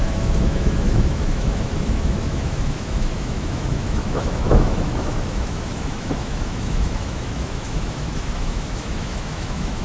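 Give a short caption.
Steady rain falling, with low rolls of thunder.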